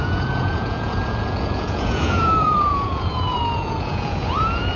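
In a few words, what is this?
ambulance siren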